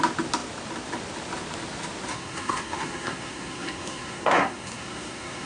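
Light clicks and ticks of a small screwdriver and screws against the metal chassis of an opened mini PC being reassembled, with one louder brief knock about four seconds in.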